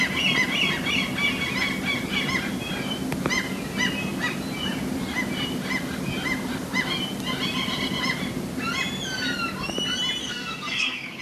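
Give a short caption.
A flock of birds calling over one another in a busy chorus of short rising-and-falling calls.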